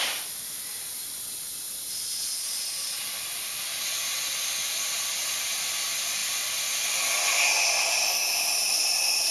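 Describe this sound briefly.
Compressed air hissing from an air hose into the cylinder of a pneumatic stilt prototype.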